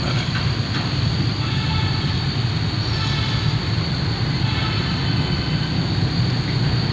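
A steady low rumble of background noise that neither rises nor falls.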